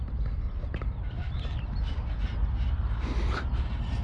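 Steady low outdoor rumble of wind and road traffic, with a few faint short high-pitched sounds, the clearest a little after three seconds in.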